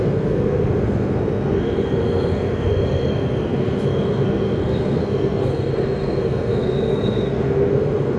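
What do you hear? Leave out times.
New York City Subway Q train heard from inside the car as it rolls into the terminal: a steady rumble of wheels on rail.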